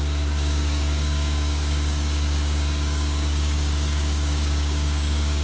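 A steady, unchanging low hum with a faint buzz of higher overtones over a light hiss.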